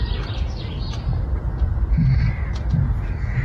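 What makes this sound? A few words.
bird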